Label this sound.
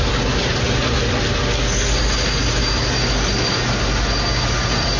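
machining center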